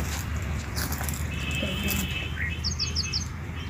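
A small bird calling: a quick run of about five short, high chirps about three seconds in, with a thin, steady, higher note a second earlier.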